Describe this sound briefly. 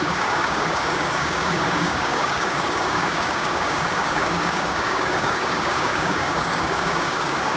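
River water flowing, a steady rush with no pauses.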